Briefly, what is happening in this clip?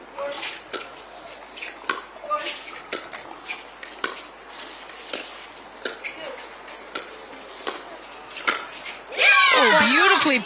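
Pickleball paddles striking the plastic ball back and forth in a long rally.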